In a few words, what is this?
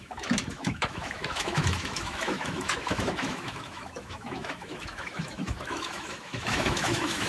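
water lapping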